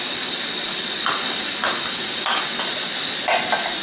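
Steady hiss of a Bunsen burner running on a butane gas cartridge, with about five short sharp clicks and ticks, the loudest about two seconds in.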